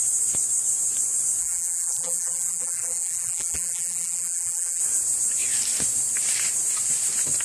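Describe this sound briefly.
Steady high-pitched chorus of insects.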